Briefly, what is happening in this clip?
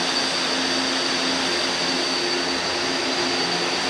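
São Paulo Metro train running along the underground station platform: a steady, loud rumble of wheels and running gear.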